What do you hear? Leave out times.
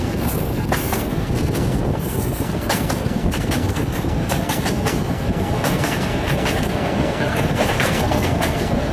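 Passenger train coaches running along the track, heard from an open window: a steady rumble of wheels on rails with frequent clicks as the wheels cross rail joints.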